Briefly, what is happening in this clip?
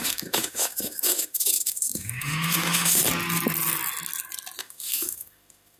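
Velcro straps on a bike pannier being ripped open and pressed shut, in short rasps.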